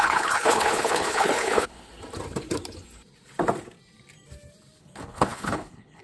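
Frozen french fries poured from a plastic bag into a deep fryer's wire basket: a dense rattling and crinkling that stops abruptly about one and a half seconds in. A few brief, separate knocks and clicks follow.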